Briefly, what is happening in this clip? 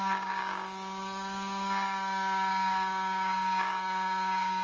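Electric palm sander running against an epoxy-repaired wooden window sash: a steady motor hum with the rasp of the pad.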